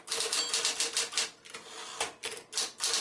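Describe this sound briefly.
A 1968 Sears Electric 12, a rebadged Smith-Corona electric typewriter, being typed on at a fast, steady pace: a dense run of sharp key and typebar strikes with a few brief pauses, over the steady hum of its running motor.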